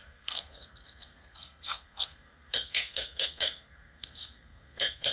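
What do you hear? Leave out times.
A metal tool scraping and crumbling pressed bronze eyeshadow out of a small plastic compact pan.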